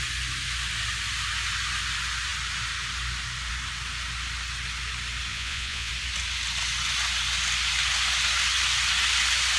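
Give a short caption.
Model train running on a layout's track.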